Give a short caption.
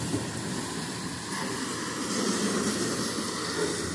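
High-pressure washer wand spraying water over the back of a semi tractor's cab and chassis: a steady hiss of the jet on metal.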